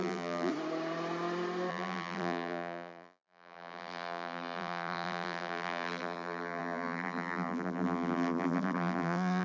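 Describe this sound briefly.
Ford Fiesta R5 rally car's turbocharged 1.6-litre four-cylinder engine at full throttle, its pitch climbing and dropping back with each quick upshift.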